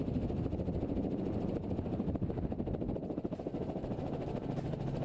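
Robinson R44 helicopter running steadily: rotor and engine noise with a fast, even pulsing beat.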